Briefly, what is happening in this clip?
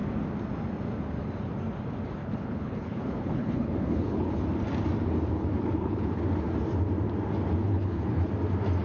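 Alstom Citadis tram passing on a bridge among car traffic.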